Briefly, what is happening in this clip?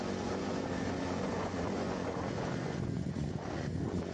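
Enduro motorcycle engine running under load on a dirt track, the revs dropping off briefly several times as the throttle is eased or gears are changed.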